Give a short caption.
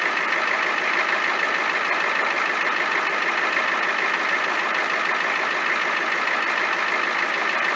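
1993 Ford F-350's 7.3 L IDI diesel engine idling steadily while warming up after a cold start.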